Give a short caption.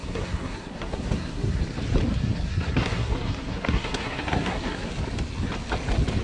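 Mountain bike descending a dirt trail: wind buffeting the microphone over the rumble of knobby tyres on dirt, with frequent clicks and rattles from the bike over bumps.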